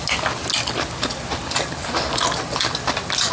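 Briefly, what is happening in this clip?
Close-miked chewing and mouth smacking of people eating pork steak and rice by hand, heard as many short wet clicks scattered irregularly.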